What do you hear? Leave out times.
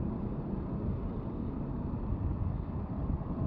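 Boeing 747-8F's four GEnx turbofan engines on final approach: a steady low rumble that grows louder as the jet nears.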